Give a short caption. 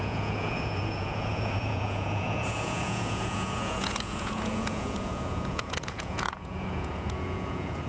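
Loud, steady rumble of heavy street traffic or a train.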